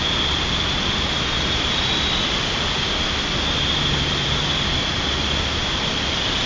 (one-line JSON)
{"title": "Turkey Cove Trail, Lost Bridge West State Recreation Area, Andrews, IN, USA - Night, wind in trees, Turkey Cove Trail, Lost Bridge West State Recreation Area", "date": "2020-10-17 19:45:00", "description": "Sounds heard on an evening hike, Turkey Cove Trail, Lost Bridge West State Recreation Area, Andrews, IN, USA. Part of an Indiana Arts in the Parks Soundscape workshop sponsored by the Indiana Arts Commission and the Indiana Department of Natural Resources.", "latitude": "40.77", "longitude": "-85.63", "altitude": "252", "timezone": "America/Indiana/Indianapolis"}